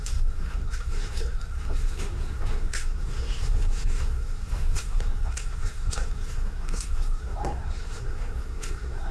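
Eating sounds of rice and fish curry eaten by hand: chewing and mouth clicks, with fingers working the rice on a banana leaf in between. The clicks are sharp and scattered, over a faint steady hum.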